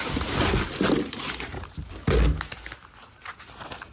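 Plastic bags and packing wrap rustling and crinkling in a cardboard box as it is rummaged through, with one dull thump about two seconds in and lighter knocks after it.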